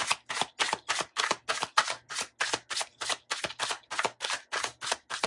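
A deck of large tarot-style cards being overhand-shuffled by hand: a rapid, even run of crisp card slaps as small packets drop from hand to hand, about five a second.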